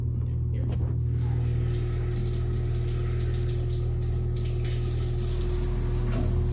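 Shower spray hissing down onto a tiled stall, starting about half a second in and running steadily, over a steady low hum.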